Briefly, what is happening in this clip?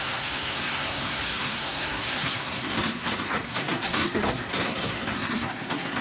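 Heavy hailstorm.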